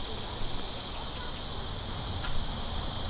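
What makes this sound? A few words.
insects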